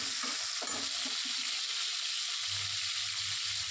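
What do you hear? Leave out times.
Chopped tomatoes, carrots and green chillies sizzling steadily in oil in a non-stick kadai.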